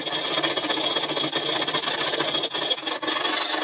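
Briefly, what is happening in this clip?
Small round file rasping rapidly back and forth around the edge of a drilled hole in a metal panel, deburring it. The quick strokes run continuously.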